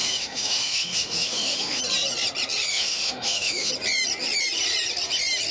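Many caged lovebirds calling at once: a dense, continuous chorus of overlapping high-pitched chirps and squeaks.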